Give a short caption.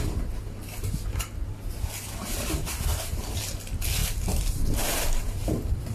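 Scattered rustles and knocks of parcel packaging and items being handled.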